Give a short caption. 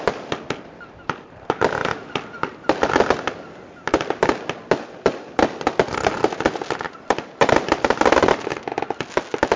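Fireworks finale: a dense barrage of aerial bursts going off in rapid succession, bangs mixed with crackle.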